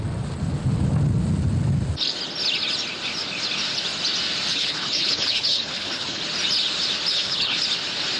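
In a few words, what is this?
birds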